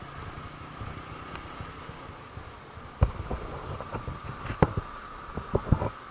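Motorcycle running at low road speed, heard from a handlebar-mounted camera: a steady low rumble with a faint steady hum above it. A cluster of sharp knocks and thumps comes between about three and six seconds in.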